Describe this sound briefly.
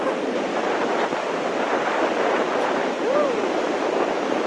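Steady rushing of a whitewater mountain river in the gorge below.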